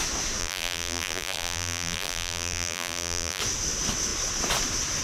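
Footsteps of a hiker walking on a dirt jungle trail covered in fallen leaves, an irregular series of short steps over a steady outdoor background.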